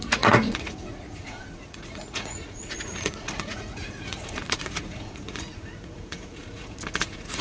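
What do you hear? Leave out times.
Small wooden toy parts clicking and tapping as they are handled and pinned together with a toothpick.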